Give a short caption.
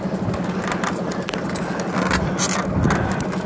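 Bicycle being ridden on a paved road: a run of small rattles and clicks from the bike and the handheld phone.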